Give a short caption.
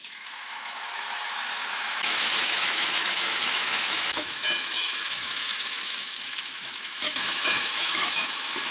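Pork jowl slices sizzling hard in a cast-iron skillet as bottled seasoning sauce hits the hot pan.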